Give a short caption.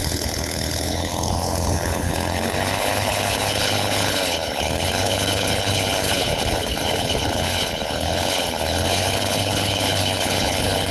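Earthquake MC43 cultivator's 43cc two-stroke Viper engine running steadily while tilling soil.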